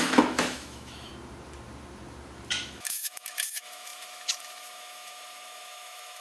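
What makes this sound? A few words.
power tool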